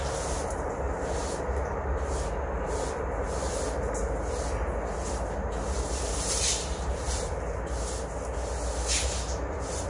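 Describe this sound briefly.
Push brooms sweeping a concrete slab.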